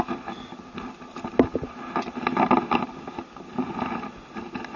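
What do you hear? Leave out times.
Water splashing in repeated bursts as a hooked carp thrashes at the surface close to the bank, with several sharp knocks mixed in.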